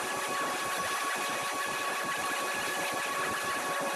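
Digitally distorted, effects-processed audio: a loud, dense crackling noise with a steady high tone held in it.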